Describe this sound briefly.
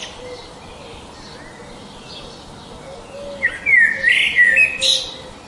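Budgie chirping.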